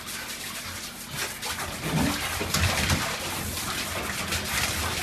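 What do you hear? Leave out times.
Water splashing and sloshing in a bathtub while a husky puppy is washed, with scattered low thumps.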